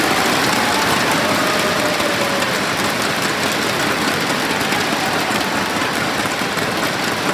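Indoor arena crowd: a steady din of many spectators talking and cheering, with a voice calling out about two and a half seconds in.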